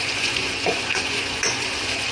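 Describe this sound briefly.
Sliced onions sizzling steadily in hot oil in a steel pot as they are sautéed, with a steel spoon scraping and clicking against the pot while they are stirred.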